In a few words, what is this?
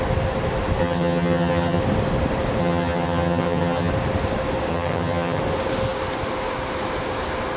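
wind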